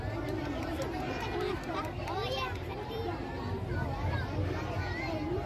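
Crowd of children chattering and calling out, many voices overlapping into a steady babble.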